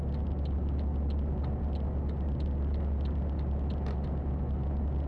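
Vehicle engine and road noise heard from inside the cabin while driving on a motorway: a loud, steady low drone under road hiss, with faint ticking about twice a second.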